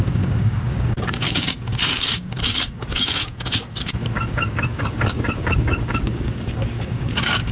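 A cordless impact wrench run in six short bursts, spinning the lug nuts onto the wheel, followed by a quick run of light metallic ticks and a brief scrape near the end.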